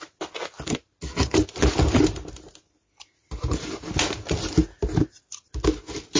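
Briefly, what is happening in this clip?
Packing tape being ripped and cardboard flaps pulled on a cardboard shipping box as it is opened: four bursts of tearing and rustling.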